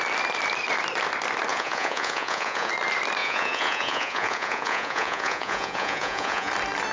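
A roomful of people clapping steadily, the applause easing slightly toward the end.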